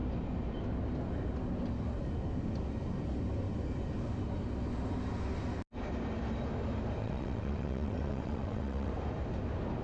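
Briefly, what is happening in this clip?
Freight train rolling, a steady loud rumble and rattle of the cars and wheels on the rails.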